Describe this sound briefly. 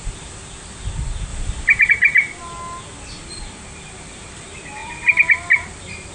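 Yellow-vented bulbul (trucuk) calling: two short bursts of four or five rapid, sharp repeated notes.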